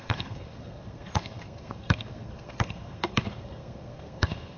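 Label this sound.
basketball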